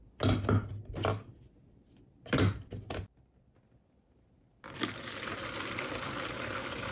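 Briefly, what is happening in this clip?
Rusty steel drill press vise parts set one after another into a plastic bucket, a run of separate clunks and clinks.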